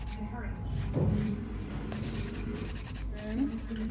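Hand nail file rasping over an artificial fingernail in quick back-and-forth strokes.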